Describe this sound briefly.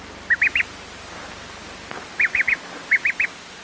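Newly hatched duckling peeping: short, high peeps in quick runs of three, four runs in all.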